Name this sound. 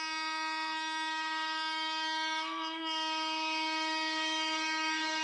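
train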